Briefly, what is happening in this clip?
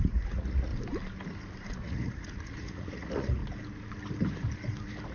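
Water lapping and slapping against a small boat's hull in irregular low knocks, with wind on the microphone and a low steady hum underneath.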